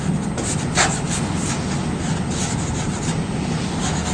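Soft pastel stick scratching across paper in short back-and-forth strokes, about three a second.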